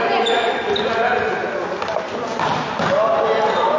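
Live floorball play in an echoing sports hall: players' shouts and calls, with sharp clacks of sticks striking the plastic ball about two, two and a half and three seconds in. A brief high squeak comes about half a second in.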